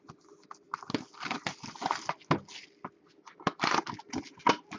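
A Fleer Showcase hockey card hobby box being unwrapped and opened by hand: irregular crackling and rustling of wrapper and cardboard, with a few sharper clicks.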